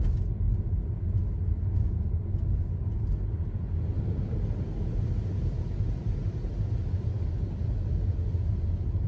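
Car driving slowly along a flooded road: a loud, steady low rumble with little high sound.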